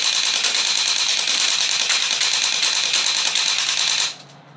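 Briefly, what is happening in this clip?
Well D93 Uzi electric airsoft gun (AEG) firing fully automatic.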